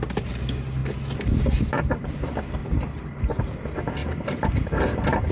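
A new spin-on oil filter being screwed on by hand onto an Iveco Daily engine. Scattered small clicks, scrapes and rubbing as the filter can turns on its thread, with a sharper knock about one and a half seconds in.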